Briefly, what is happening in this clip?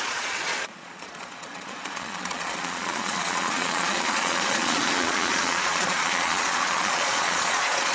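HO-scale model train, a Jouef BB 67349 locomotive hauling passenger coaches, running past close by: a steady rattle of its wheels rolling over the track. The sound breaks off abruptly a couple of times.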